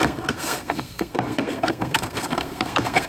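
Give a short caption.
Hands working on a plastic car front bumper cover and its wiring harness: an irregular run of plastic clicks, knocks and scrapes, with rustling of the wires.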